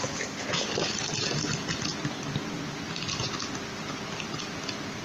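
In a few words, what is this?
card handling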